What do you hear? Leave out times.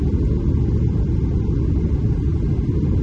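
Steady low rumble inside the cabin of a Boeing 737-700 on the ground just after touchdown: the CFM56-7B engines and the aircraft rolling on the runway, with no rise or fall in level.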